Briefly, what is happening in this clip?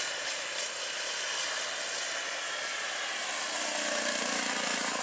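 Radio-controlled Bell 206B JetRanger III scale helicopter flying, its model turbine engine giving a steady high-pitched whine over the rotor's whooshing. The tone sweeps up and down as the helicopter banks and passes back and forth.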